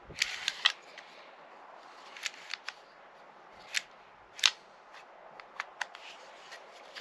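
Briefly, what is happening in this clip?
Recoil starter of a STIHL MS 462 C chainsaw, in its plastic fan cover off the saw, worked by hand.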